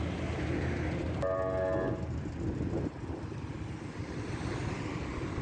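Road traffic passing with a steady rumble, and a vehicle horn honking once, a held multi-tone blast of under a second, about one and a half seconds in.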